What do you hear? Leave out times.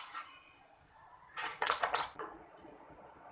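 Quarter-inch steel flat-bar patch pieces clinking against a steel tank.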